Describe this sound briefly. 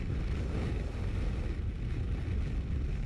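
Snowmobile running steadily at speed across lake ice, its engine drone buried in a loud rumble of wind on the microphone.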